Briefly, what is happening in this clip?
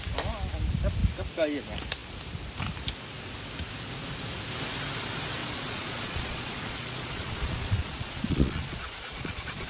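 A thin bamboo cane being cut and trimmed by hand.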